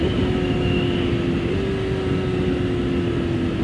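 Suzuki GSX-R 600 inline-four sport-bike engine running at steady riding revs, heard over the rush of wind and road noise. Its pitch holds nearly level, with a small hitch early and a slight rise partway through.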